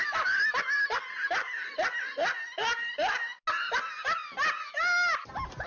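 Loud, hearty laughter: a quick, even run of 'ha' syllables, about two or three a second, breaking into a high squeal about four and a half seconds in.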